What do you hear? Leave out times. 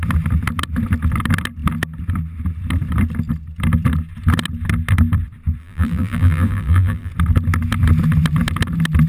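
Heavy wind rumble on a helmet-mounted camera's microphone during a fast downhill mountain-bike descent, with the rattle and knocks of the bike and its tyres over loose rocky gravel.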